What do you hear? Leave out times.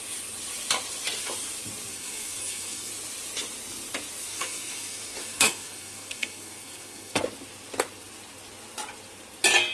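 Ginger-garlic paste and masala sizzling in hot oil in a stainless steel pot while a steel ladle stirs it, with the ladle scraping and knocking sharply against the pot.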